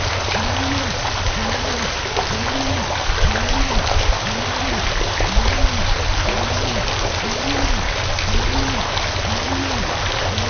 Rd To Fontana Amoroza, Neo Chorio, Cyprus - Aphrodites Bath
What better way to relax after the walk around Aphrodite's Trail with extraordinary views, giant and 500 year old trees and the panorama from Mutti tis Sotiras? A short, immersive (not literally, sadly) moment of listening to the polyphony of watery sounds in the natural fissure and cave that is the bath place of Aphrodite. An extraordinary complex sound scene with drips and flows, close by and resonating along with a distant but very definite conversation between two birds (pigeons?) maybe the souls of Aphrodite and Adonis? I used a pair of Roland binaural mics on either side of the branch of a tree that looked directly into the bathing place to an Olympus (how appropriate) LS5